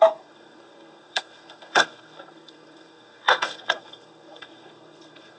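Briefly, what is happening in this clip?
A spoon knocking against the pot as chickpeas are stirred into a thick tomato sauce.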